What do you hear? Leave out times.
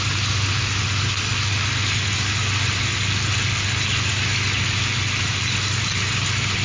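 Trout fillets frying in oil in a steel pan over a campfire: a steady sizzling hiss with a few sharp pops now and then.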